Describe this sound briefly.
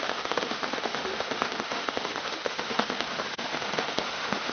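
Steady rain falling: a dense, even patter of drops.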